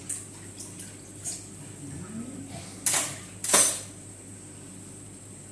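Broth boiling in an aluminium wok: a steady bubbling with small pops, and two louder pops a little over two and a half and about three and a half seconds in.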